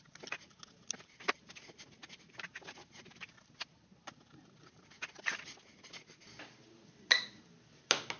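Scissors snipping small paper labels: a run of irregular sharp snips and light taps on a cutting mat, with one louder, briefly ringing clink about seven seconds in.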